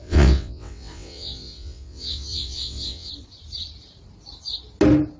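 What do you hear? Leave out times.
Small birds chirping in short repeated notes.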